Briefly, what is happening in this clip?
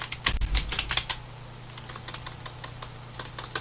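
Typing on a computer keyboard: bursts of rapid keystrokes separated by pauses.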